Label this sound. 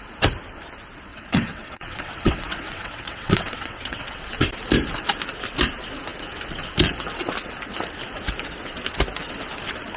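wood knocking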